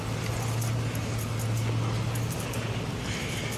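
Steady low hum of a parked fire engine's diesel idling, with outdoor background noise.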